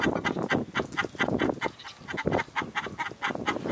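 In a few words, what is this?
chicken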